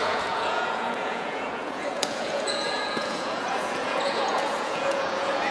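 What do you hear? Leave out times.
Echoing sports-hall din of a futsal match: indistinct voices of players and spectators, with occasional sharp knocks of the ball being kicked on the indoor court.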